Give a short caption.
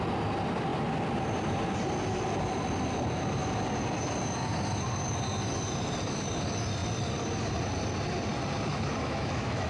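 E6 series Shinkansen train moving slowly along the platform: a steady, loud rumble of wheels and running gear.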